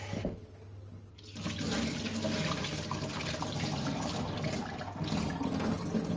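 Water running from a tap into a sink while raw cow kidney is washed. It cuts off with a click about half a second in, then runs again, louder, after about a second.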